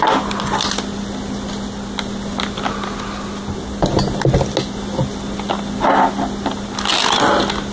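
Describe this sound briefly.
Plastic blind-bag packaging of a Thomas & Friends Minis toy crinkling as it is torn open and handled.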